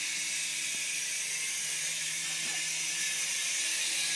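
Syma S107G miniature remote-control helicopter in flight, its small electric motors and rotors giving a steady whir with a low hum.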